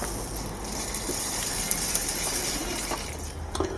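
A fine spray of water hissing steadily from a hand-held spray nozzle onto potting soil in a plastic cup. It fades out after about three seconds.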